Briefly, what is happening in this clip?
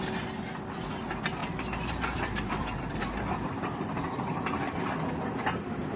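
Bulldozer's diesel engine running steadily under load, with frequent clanking and knocking from its steel tracks and the stone it pushes.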